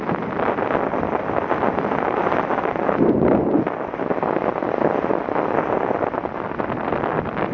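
Wind buffeting the microphone of a bike-mounted camera as the bicycle rides along the road, a steady rushing rumble that swells and eases.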